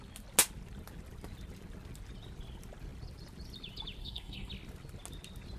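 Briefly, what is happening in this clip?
Large bonfire burning.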